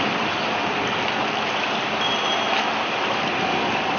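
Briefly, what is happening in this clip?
Small boat's outboard motor droning steadily at a distance.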